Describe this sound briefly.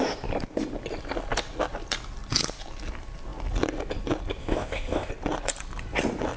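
A person chewing and biting soft, sauce-soaked fried dough sticks (youtiao in sesame sauce) up close, with many irregular wet mouth clicks and smacks.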